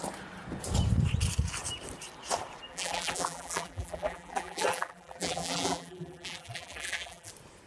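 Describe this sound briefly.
Small scrap-wood fire crackling with irregular snaps and pops under a drum of boiling water.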